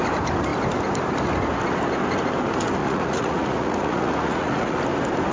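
Outdoor ambience: a steady, even background noise with faint, scattered high-pitched ticks.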